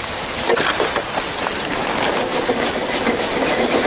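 Fishing reel being cranked to retrieve a wobbler: a sharp click under a second in, then faint, irregular ticking.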